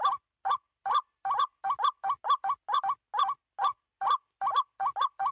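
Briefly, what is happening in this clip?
White-breasted waterhen calling.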